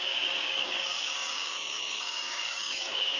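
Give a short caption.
Table saw switched on, its blade spinning up to a steady high whine that sags slowly in pitch while a small wooden part is cut on a crosscut sled.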